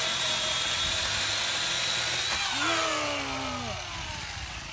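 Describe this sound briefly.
Corded electric chainsaw cutting a branch with a steady high whine.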